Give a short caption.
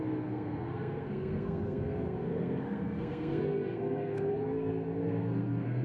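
Supercharged 6-litre race boat engines running hard at high revs.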